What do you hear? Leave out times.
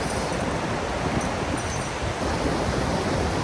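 Steady, even rushing noise with no pitch, the sound of open-air surroundings.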